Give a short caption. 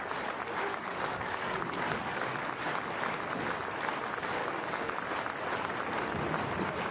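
Theatre audience applauding steadily: dense, unbroken clapping that holds at an even level throughout.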